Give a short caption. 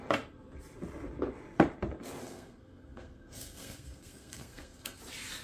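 Paper and cardboard laptop packaging handled by hand.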